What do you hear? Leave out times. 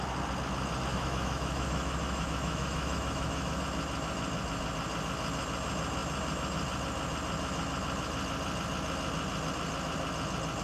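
International VT365 6.0L V8 turbo diesel of a Ford F650 service truck running steadily while its crane boom is raised.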